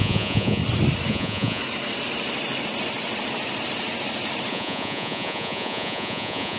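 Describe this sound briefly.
Bevel-gear mixer grinder running: a 230-volt single-phase induction motor turning the mixer jar through a belt pulley and a 1:1 bevel gear, giving a steady whirring whine.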